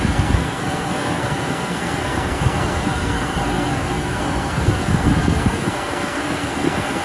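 Steady low rumble of shipyard machinery and wind, with gusts buffeting the microphone at the start and again about five seconds in.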